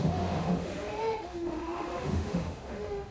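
Indistinct chatter of several voices, children's among them, talking and playing as a church service breaks up.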